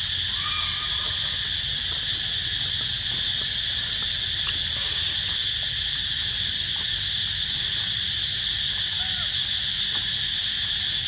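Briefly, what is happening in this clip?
Steady, unbroken buzzing of an insect chorus, cicadas or crickets, droning at several high pitches at once.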